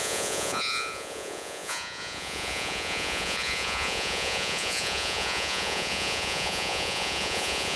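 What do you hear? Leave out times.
Pillar drill running under load, its bit boring into a thick iron bar with a steady motor hum and grinding cut.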